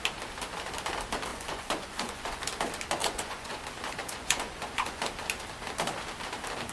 Sound effects > Other
It's raining softly outside and the drops hit the window lightly.